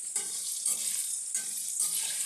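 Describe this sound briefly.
Green chillies sizzling in hot oil in a metal kadhai, with a spatula scraping against the pan in irregular strokes as they are stirred to cook evenly.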